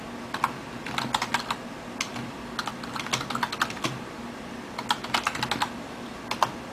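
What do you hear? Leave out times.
Typing on a computer keyboard: short bursts of rapid keystroke clicks with pauses between them, over a steady low hum.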